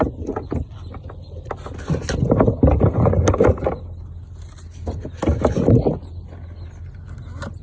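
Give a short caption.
Quick footsteps and scuffling on dry dirt and pine needles close by.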